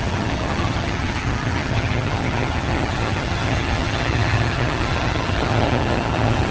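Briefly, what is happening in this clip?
Freight train of tank wagons rolling past on the rails, a steady low rumble that carries on unbroken.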